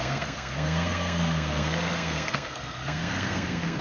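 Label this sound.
car engine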